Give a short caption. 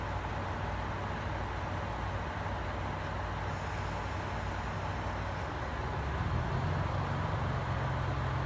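A train's low, steady machine hum at the station.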